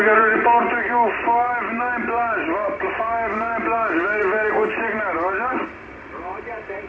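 Amateur-radio voice on single-sideband from the Yaesu FRG-7700 receiver's loudspeaker, thin and cut off above the speech range, with the words not clear. About five and a half seconds in it drops to weaker, fainter voices.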